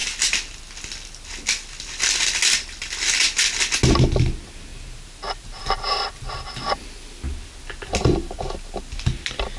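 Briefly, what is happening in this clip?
GAN 11 M Pro speedcube being turned in quick bursts with short pauses, the layers giving off a rapid plastic clicking rasp, as when a cube is being scrambled for the next solve.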